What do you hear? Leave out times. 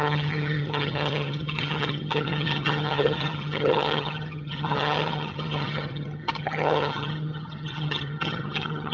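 Shallow muddy water sloshing and splashing in surges as a pole and hands work through it, with scattered sharp clicks.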